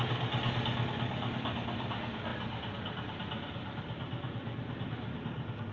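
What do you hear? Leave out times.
Steady engine-like mechanical rumble of background noise.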